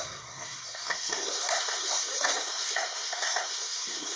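Diced potato, carrot, green beans and onion frying in oil in a non-stick pan with a steady sizzle, while a spatula stirs and scrapes them in short strokes, roughly two a second.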